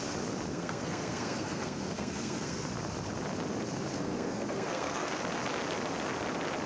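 Loud, steady wind buffeting the microphone over the rush of a ship's bow wave breaking into foam around the bulbous bow.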